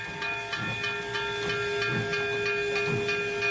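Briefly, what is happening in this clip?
Steam hissing from a standing 2-8-0 steam locomotive, with several steady held tones and a fast, even ticking underneath.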